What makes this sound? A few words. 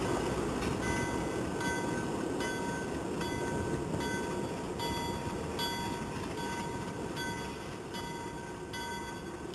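diesel locomotive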